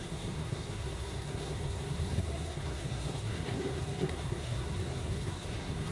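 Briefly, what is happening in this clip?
A thick block of beef sizzling on a grill grate over hot charcoal, with scattered crackles and pops over a steady dense hiss.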